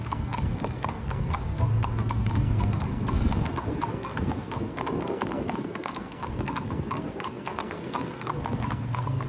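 Several horses' hooves clip-clopping on asphalt at a walk. The steps fall in an irregular, overlapping patter of sharp clicks as the horses pass close by.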